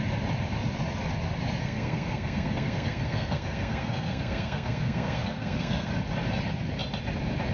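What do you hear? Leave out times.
Express train coaches passing close by at high speed: a steady loud rumble of wheels on rail with clickety-clack over the rail joints.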